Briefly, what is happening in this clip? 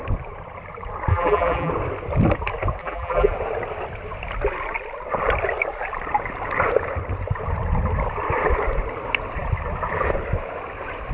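Muffled sloshing and gurgling of seawater around a camera held just under the surface, coming in irregular surges.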